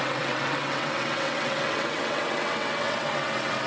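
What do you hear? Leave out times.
Two-stroke Detroit Diesel 4-71 engines of a Terex TS-14B scraper (one in front, one behind) running hard, loud and steady, with their pitch rising and falling as the machine works.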